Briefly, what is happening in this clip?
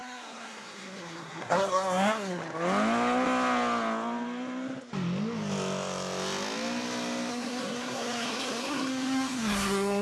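Rally cars, among them a Ford Escort Mk2, driven hard one after another. Their engines rev high, the pitch climbing through the gears and dropping at each shift or lift-off.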